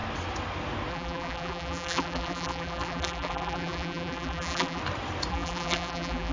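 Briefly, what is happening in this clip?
Pokémon trading cards being slid and flipped one behind another in the hand, giving sparse soft clicks and scrapes of card stock over a quiet, steady room hum.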